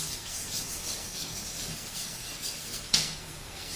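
Chalk writing on a blackboard: a run of short scratching strokes, with one sharper tap about three seconds in.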